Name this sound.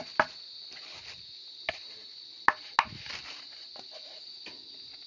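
body armor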